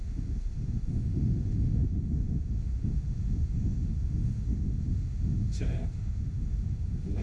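Wind buffeting the camera microphone, a steady low rumble throughout. Brief snatches of a voice come through about six seconds in and again near the end.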